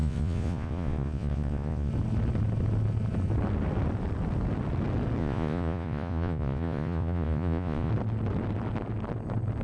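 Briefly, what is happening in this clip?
Electric motors and propellers of a radio-controlled multirotor, heard from its onboard camera as a steady low hum under wind rush on the microphone.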